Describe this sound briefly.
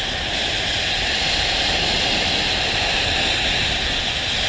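Small, gentle waves breaking and washing up a sandy beach: a steady hiss of surf that swells and eases.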